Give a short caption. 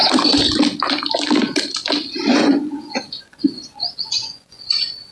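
Hands sloshing and squelching in a basin of muddy water around a soaked block of brown dirt.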